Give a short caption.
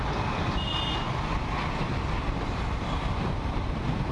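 Motorcycle riding in city traffic: a steady rush of engine, road and wind noise on a helmet-mounted microphone.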